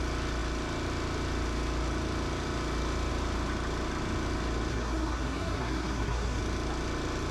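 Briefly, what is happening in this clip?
An engine running steadily at a constant speed, its pitch and loudness unchanging.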